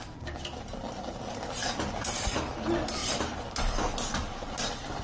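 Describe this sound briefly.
Metal spatula scraping and clicking against a metal pan as crumbly chhana is stirred, in irregular strokes. The chhana is being cooked down until nearly dry.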